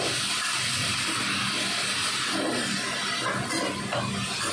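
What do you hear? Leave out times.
Hot wok of tempe and bean sprouts hissing and sizzling as a little added water boils off.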